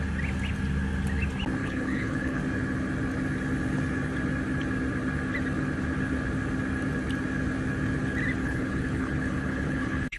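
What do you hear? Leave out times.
Three-week-old ducklings calling in short, high peeps, often in quick runs.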